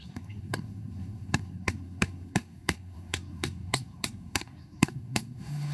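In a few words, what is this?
stake hammering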